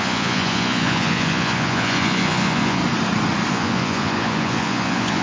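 Steady background noise with a faint low hum, unchanging, with no distinct event.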